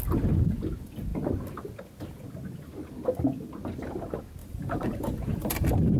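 Wind buffeting the microphone and water moving around a small open boat, with a few short knocks from gear in the boat. A heavy gust of low rumble comes near the end.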